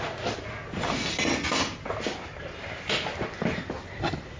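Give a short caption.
Scattered metal clinks and knocks of foundry tools, steel tongs and a hot crucible, being handled and set down on fire brick.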